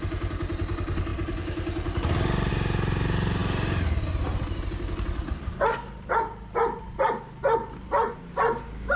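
Motorcycle engine running steadily, then louder for a couple of seconds as it pulls forward. In the second half a dog barks about eight times in quick succession, roughly two barks a second, over the engine.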